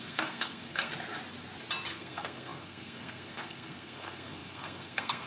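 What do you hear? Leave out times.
Ham slices and onions sizzling on a flat steel griddle.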